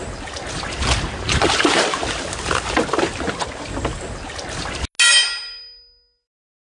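Wind and sea-water noise on a boat with a few sharp knocks, then a little after five seconds in a single hammer blow on an anvil rings out and dies away within about a second.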